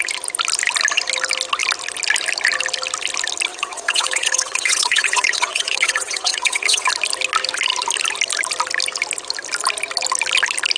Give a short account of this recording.
close-up recording of little streamlet